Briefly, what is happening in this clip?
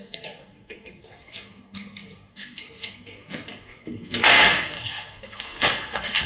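Scissors snipping through a folded sheet of heavy drawing paper in a run of short cuts.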